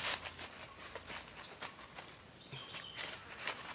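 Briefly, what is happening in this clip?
Dry leaf litter and twigs crackling faintly as they burn in a small smoky fire.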